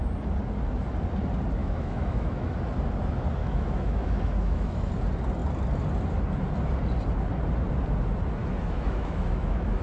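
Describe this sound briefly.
Steady wind rumble on the microphone of a moving camera, over street traffic noise.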